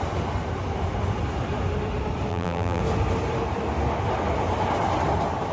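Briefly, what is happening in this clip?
Osaka Metro 9000-series subway train pulling out and picking up speed past the platform, its wheels and motors running steadily.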